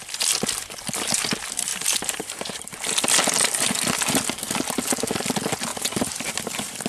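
Fish and crabs being handled out of a collapsible lú fish trap: a dense, irregular clatter of knocks and rattles, busiest about three to four and a half seconds in.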